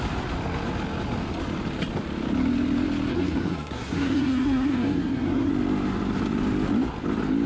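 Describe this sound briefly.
Enduro dirt bike engine running under way, its pitch repeatedly rising and falling as the throttle is opened and closed over the trail, over a steady low rumble.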